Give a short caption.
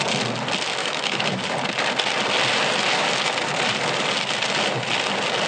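Heavy thunderstorm rain falling steadily: a dense hiss dotted with the patter of single drops.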